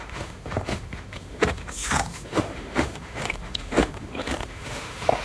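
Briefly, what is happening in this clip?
Powdery freezer frost being bitten and chewed.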